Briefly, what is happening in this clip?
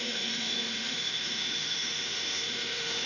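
Charnwood B350 bandsaw running steadily as its blade cuts a curve through a block of pine.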